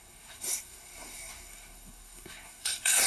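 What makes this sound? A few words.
cutlery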